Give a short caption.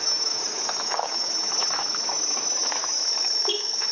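Insects shrilling in a loud, steady, high-pitched drone, with faint scattered knocks and clatter under it.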